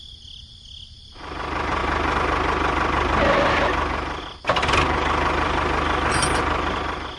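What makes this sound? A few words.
tractor engine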